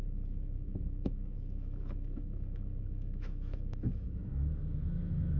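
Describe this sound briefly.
Car engine running, heard from inside the cabin.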